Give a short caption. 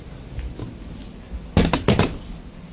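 Handling noise from the recording phone being carried and set down: a few scattered sharp clicks and knocks.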